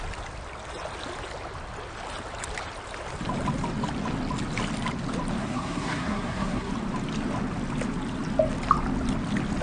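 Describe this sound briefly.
Gentle waves washing on a sandy beach.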